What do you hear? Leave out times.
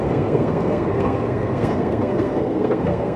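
Narrow-gauge slate and goods wagons of a gravity train, coasting without a locomotive, rolling past on the rails: a steady rumble of iron wheels with a few faint clicks.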